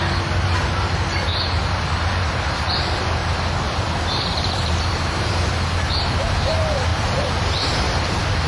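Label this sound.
bird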